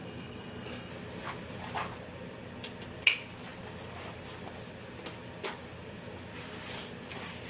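Rustling and handling noises of a waist bag being put on, over a steady room hum, with a sharp click about three seconds in as the buckle snaps shut.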